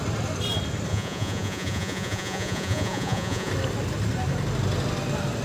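Steady low rumble of vehicle engines, with faint voices in the background.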